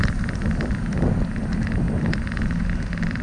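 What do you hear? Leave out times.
Riding noise of a bicycle on a cracked asphalt path: wind rushing over the microphone and the hum of the tyres, with a few sharp knocks and rattles from bumps.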